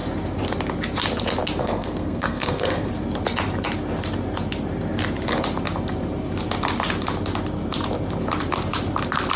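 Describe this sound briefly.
Small clear plastic packet crinkling and crackling in the hands as it is handled and opened.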